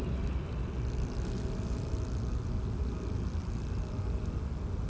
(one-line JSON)
{"title": "marshland Staten Island", "date": "2012-01-09 14:10:00", "description": "distant sounds of shipping", "latitude": "40.61", "longitude": "-74.19", "altitude": "254", "timezone": "America/New_York"}